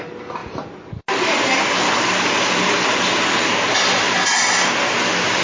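A few light clinks of a stainless steel bowl being handled, then, from a sudden cut, a steady rushing hiss with two brief whooshes about halfway through.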